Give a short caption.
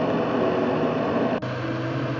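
Countertop electric blender running, blending a strawberry ice-cream mixture.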